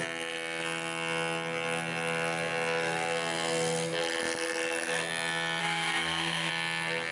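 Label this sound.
CNC mill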